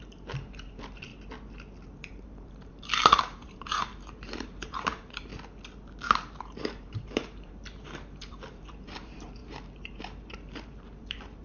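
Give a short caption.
A person eating raw beef liver with raw bitter gourd close to the microphone: bites, crunches and wet chewing sounds spread through.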